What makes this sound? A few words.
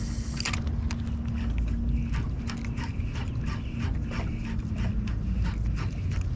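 trolling motor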